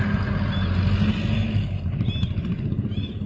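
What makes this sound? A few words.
vehicle engine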